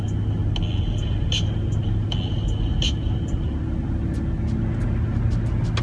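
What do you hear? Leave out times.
Steady in-car road noise: the car's engine and tyres running on wet pavement, heard from inside the cabin as a low, even rumble.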